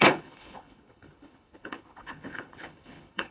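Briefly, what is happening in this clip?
Sparse clicks and taps of small M3 screws and metal kit parts being handled and set down on a paper-covered table.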